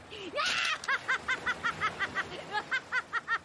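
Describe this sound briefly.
A person laughing.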